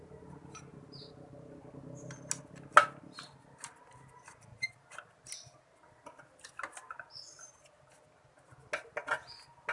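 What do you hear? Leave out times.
Scattered small metallic clicks and clinks of a steel wire cable and a washer being handled and hooked onto a motorcycle's kick-start pedal, in irregular taps with a few sharper knocks.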